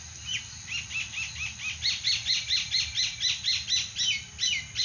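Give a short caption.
A bird calling.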